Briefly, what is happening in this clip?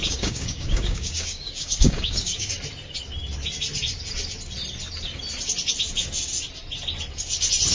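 European goldfinches twittering and chirping in bursts of high, rapid notes.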